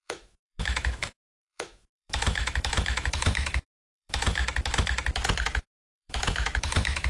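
Computer keyboard typing: a short run of keystrokes about half a second in, then three longer runs of quick keystrokes, each about a second and a half, with two single clicks among the first of them and silence in between.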